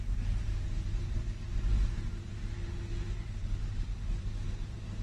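Steady low rumble of airport terminal background noise heard through the windows, with a faint held hum in the middle.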